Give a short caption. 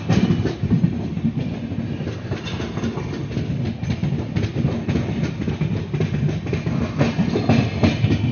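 Passenger train running at speed, heard from an open coach door: steady rumble with rapid wheel clatter over the rails.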